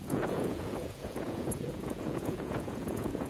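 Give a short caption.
Footsteps on a concrete pier.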